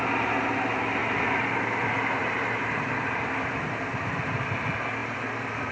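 Steady outdoor background noise: an even rumble and hiss with a faint low hum and no distinct events.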